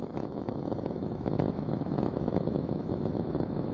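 Rocket noise from Space Shuttle Discovery's solid rocket boosters and three main engines during ascent: a dense, steady rumble with frequent crackling.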